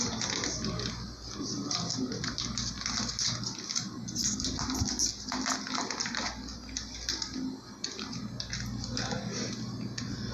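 Plastic mayonnaise sachet crinkling in the hand as it is squeezed out over bread, a run of faint, irregular small clicks and crackles.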